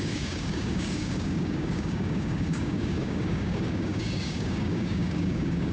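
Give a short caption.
Freight train cars rolling past, steel wheels squealing against the rails with a clickety-clack over the rail joints.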